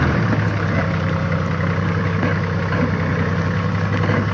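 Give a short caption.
Nissan Patrol's diesel engine running steadily at low revs as the 4x4 crawls through mud.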